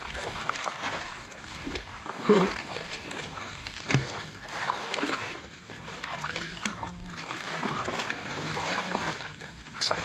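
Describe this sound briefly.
Repeated splashing in shallow lake water from a hooked snakehead fish thrashing at the surface and an angler wading after it.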